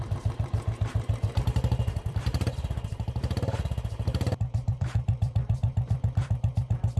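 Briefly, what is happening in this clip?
Royal Enfield Classic 350's single-cylinder engine running through an aftermarket Punjabi short-bottle silencer, giving a steady thumping beat at idle.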